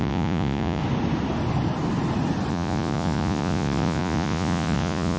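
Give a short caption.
Wind buffeting the microphone outdoors, a steady rushing noise with a fluttering low rumble.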